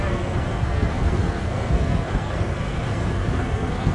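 Steady vehicle and road noise with a heavy low rumble.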